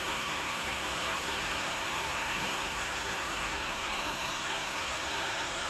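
Steady whir and hiss of a desktop 3D printer's cooling fans, with a faint constant hum underneath.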